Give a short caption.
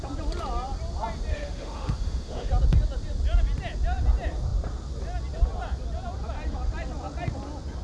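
Players shouting and calling to each other across a football pitch, several voices overlapping.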